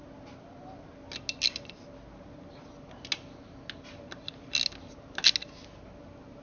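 Sharp metallic clinks of a socket and socket wrench being handled: a cluster about one and a half seconds in, a few lighter ones, then the loudest pair just after four and a half and about five and a half seconds in, over a steady low hum.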